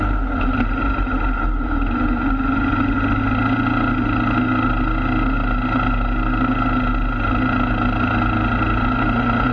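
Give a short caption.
ATV engine running under way, its pitch rising and falling with the throttle.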